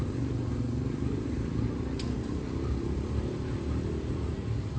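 Diesel engine of a standing passenger train running at idle: a steady low rumble. One sharp click comes about two seconds in.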